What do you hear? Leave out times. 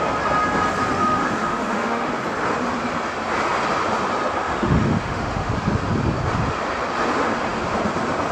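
Express train passing through a station at speed.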